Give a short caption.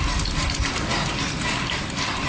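Two white domestic geese feeding from a steel bowl: quick, irregular clicks and pecks of their bills against the food and the metal bowl.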